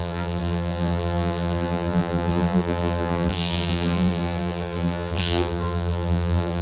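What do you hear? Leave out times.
Steady rumble of a Metro-North M7 electric railcar running, heard from inside its small restroom.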